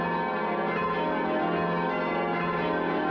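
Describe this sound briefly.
A ring of ten church bells swinging on their wheels and ringing one after another, close up in the bell chamber. The strikes overlap into a loud, continuous, steady peal.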